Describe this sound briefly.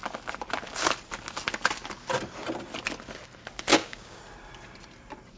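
A cardboard mailing box being opened and rummaged through: irregular rustling, crinkling and tearing of cardboard and paper, with sharp clicks and knocks.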